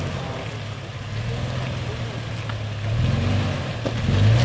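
Toyota FJ Cruiser's 4.0-litre V6 engine running at low revs under load as it crawls over a rock ledge. The engine note swells a little past three seconds and again near the end as throttle is added.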